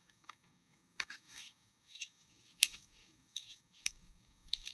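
Akoya oyster being shucked by hand to get at its pearl: scattered small clicks and brief crunchy, wet scrapes of shell and flesh, with one sharper click about halfway through.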